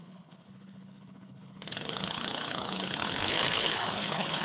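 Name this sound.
go-kart engine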